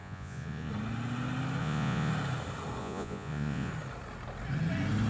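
Lifted heavy-duty pickup truck's engine revving hard in three rising and falling surges as the truck struggles for grip climbing a slushy snow hill.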